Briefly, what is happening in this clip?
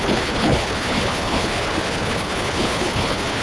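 Airflow rushing over the onboard microphone of a 1/6 scale BAC IV model glider in flight.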